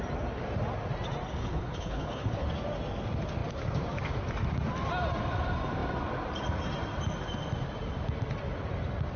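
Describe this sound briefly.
Volleyball rally: sharp slaps of hands and forearms on the ball through serves, passes, sets and hits, with short squeaks of shoes on the court floor between them.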